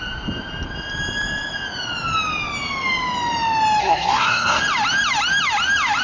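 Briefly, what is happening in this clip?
Emergency vehicle siren from a London Fire Brigade fire investigation van on blue lights.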